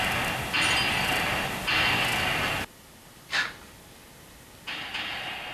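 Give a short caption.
Dry-fire pistol practice at a laser target simulator.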